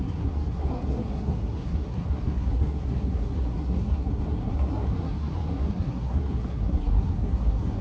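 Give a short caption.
Scania S500 truck under way: its diesel engine and tyres make a steady low drone.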